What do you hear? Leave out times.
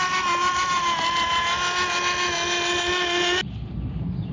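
Electric RC rock crawler's Hobbywing Quickrun Fusion Pro brushless motor and gear drivetrain whining, its pitch wavering with the throttle and slowly climbing.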